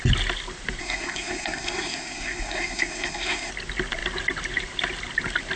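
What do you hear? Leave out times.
Kayak being paddled: water trickling and dripping off the paddle with the strokes, heard from a camera on the plastic bow. A few sharp knocks stand out.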